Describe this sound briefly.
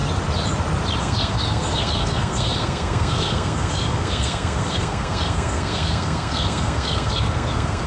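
Birds chirping in short, repeated, irregular calls, over a low rumble of wind on the microphone. A faint steady high tone runs underneath.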